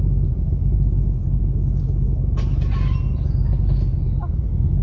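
Steady low outdoor rumble, with a brief faint higher-pitched sound about three seconds in.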